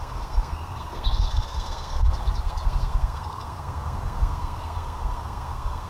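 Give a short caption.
Outdoor garden ambience.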